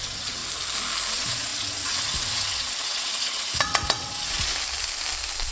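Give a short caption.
Spice-marinated chicken breasts sizzling steadily in hot oil in a non-stick pan.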